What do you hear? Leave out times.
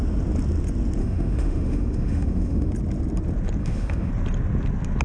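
Wind rumbling on the microphone of a bicycle-mounted camera while riding on a town road, mixed with the noise of passing cars and vans.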